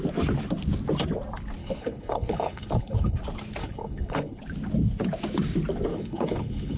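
Gill net being hauled by hand over the gunwale of a small fishing boat: irregular knocks, scrapes and rustles of the wet net against the hull, over a steady low rumble.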